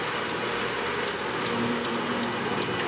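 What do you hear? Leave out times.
Tractor and forage harvester running steadily while chopping silage: a dense, even machine noise with many small sharp ticks scattered through it.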